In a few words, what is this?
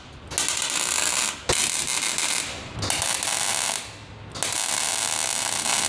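welder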